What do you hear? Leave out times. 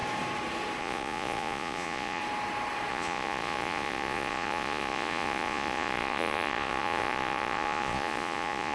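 A stainless steel dual paddle mixer running, its two 3 hp electric drives giving a steady mechanical hum with a constant whine.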